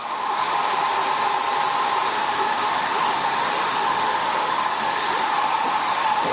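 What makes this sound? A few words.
pouring water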